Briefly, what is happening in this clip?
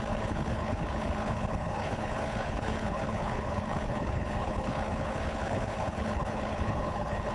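Kawasaki Zephyr's air-cooled inline-four engine running under way, its pitch rising and falling gently as the throttle changes through the bends, over a steady rush of wind and road noise.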